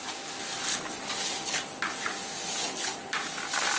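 Hands rubbing and kneading crumbly fresh chhena in a plastic bowl: soft, irregular rustling swishes as the curd is pressed and smeared against the bowl.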